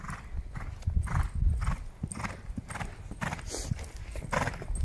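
A horse cantering on a sand arena, its hooves thudding in a regular beat, and jumping a fence partway through.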